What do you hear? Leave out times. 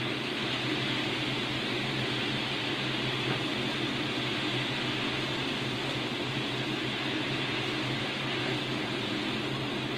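Steady mechanical whirring of a running fan: a low hum with an even hiss over it, unchanging throughout.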